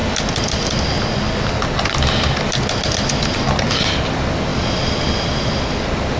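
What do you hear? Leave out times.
Computer keyboard keystrokes in short runs with pauses between them.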